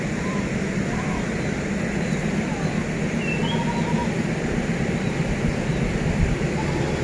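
Outdoor rural ambience: a steady hiss of background noise with a few faint, short bird chirps scattered through.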